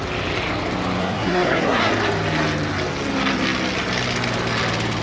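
Supermarine Spitfire Mk XVI's Packard-built Merlin V12 engine running at display power as the fighter flies past in a banking turn. Its note falls in steps as it passes.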